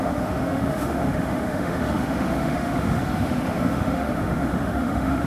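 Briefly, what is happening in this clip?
Outdoor propane burner running under a wok with a steady rushing noise, the water in the wok at a rolling boil.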